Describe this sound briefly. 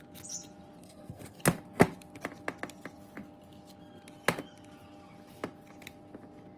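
Scattered metal clinks, taps and knocks of hand tools working on the housing of a rusty pneumatic impact wrench against a steel checker-plate bench.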